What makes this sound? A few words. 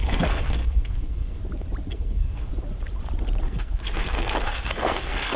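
fish splashing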